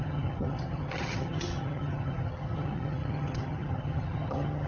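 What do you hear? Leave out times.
Metal spoon clinking against a steel plate and pan while fish pieces in mustard curry are spooned out: about five sharp separate clicks.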